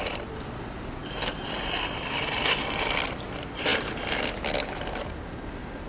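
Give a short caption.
Electric motor and gearbox of a Tamiya CR-01 RC rock crawler whining in short stretches as it is driven, starting and stopping with the throttle.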